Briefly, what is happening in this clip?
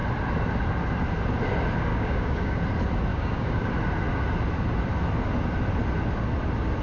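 Kintetsu 7000 series third-rail train running steadily at speed through a tunnel, heard from inside the driver's cab. A constant rumble of wheels on rail carries a faint steady high tone.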